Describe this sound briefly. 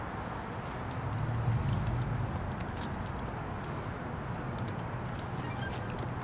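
Outdoor ambience while walking.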